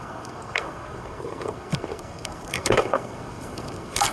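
A metal blade scraping and knocking dried resin off rough tree bark into a container, in a few separate short strokes, the loudest cluster about three seconds in.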